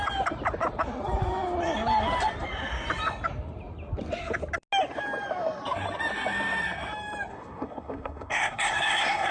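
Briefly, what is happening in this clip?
Gamefowl roosters crowing again and again, calls overlapping one another, with hens clucking in between.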